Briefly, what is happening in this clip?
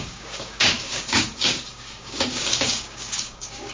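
Drywall being cut by hand with a utility knife.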